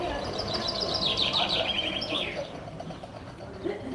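A small songbird singing one phrase of quick, high, repeated chirps that run into a brief trill and end with a falling note a little under three seconds in.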